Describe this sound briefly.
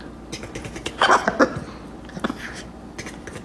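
Blue-and-gold macaw making short, abrupt vocal sounds.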